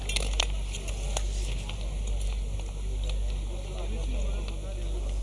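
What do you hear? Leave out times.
Ambient sound of an outdoor speed skating rink.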